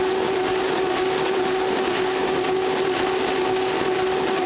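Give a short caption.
Corrugated board production line running: a steady machine din with a constant hum, from the slitter-scorer and sheet conveyor carrying cut board sheets.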